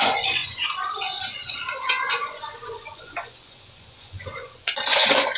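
Wire-mesh skimmer clinking against a steel frying pan and plate as fried cauliflower pakoras are lifted out of the oil: a single clink just after the start, faint small knocks, then a short cluster of metal clatters about four and a half seconds in.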